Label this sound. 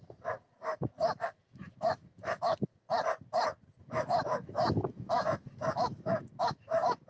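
dog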